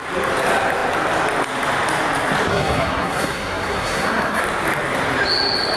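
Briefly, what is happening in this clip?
Table tennis rally: the ping-pong ball clicking sharply off paddles and the table, with more ball clicks and a hum of voices echoing in the gym hall.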